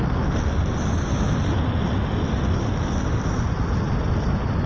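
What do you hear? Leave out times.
Steady rush of airflow buffeting a camera microphone riding on a Great Planes Fling 2M electric RC sailplane in flight. A faint high whine under the rush slowly wavers up and down in pitch.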